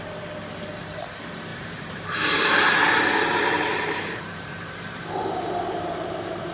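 A person breathing heavily and noisily close to the microphone: one loud, hissing breath lasting about two seconds, then a quieter, lower breath about a second later, over a steady low hum.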